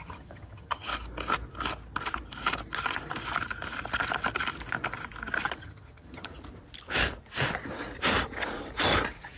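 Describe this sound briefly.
Clicks, scrapes and plastic rattles of a Bosch cordless mini pruning chainsaw being handled as its plastic side cover is unlatched and lifted off, with the saw switched off.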